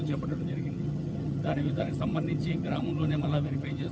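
A man speaking into press microphones, over a steady low rumble like an engine running.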